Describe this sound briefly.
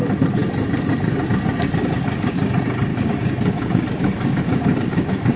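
Boat engine idling steadily.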